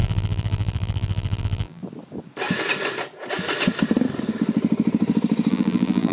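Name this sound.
motorcycle exhaust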